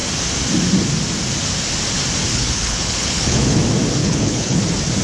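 Rolling thunder rumbling low, growing louder about three and a half seconds in, over a steady hiss of rain.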